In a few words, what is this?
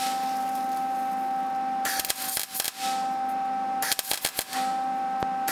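welder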